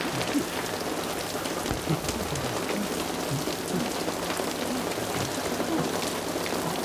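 Steady rain falling and spattering on hard surfaces, with many separate drops striking.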